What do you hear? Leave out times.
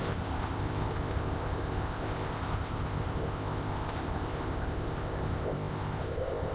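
Heavy wind buffeting on the camera's microphone at expressway speed, over the steady drone of a Kawasaki Ninja 1000's inline-four engine.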